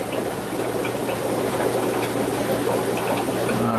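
Steady bubbling of fish-room aeration, air lines and filters running in the tanks, over a steady low hum.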